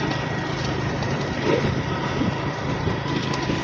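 Motorcycle riding at a steady speed: a constant engine hum mixed with road and wind noise.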